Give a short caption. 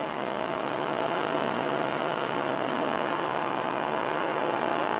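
Kenworth semi-truck's diesel engine running steadily.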